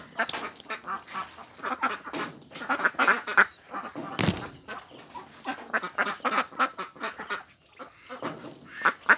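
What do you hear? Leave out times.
A flock of domestic ducks quacking continuously, many voices overlapping in a rapid chatter.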